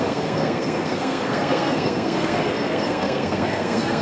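Steady room noise with a faint, wavering high-pitched whine above it.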